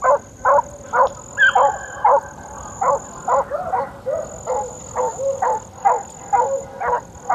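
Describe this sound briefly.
A pack of young beagles giving tongue as they run a rabbit.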